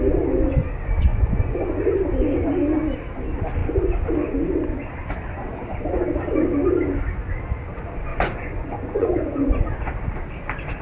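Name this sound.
pigeon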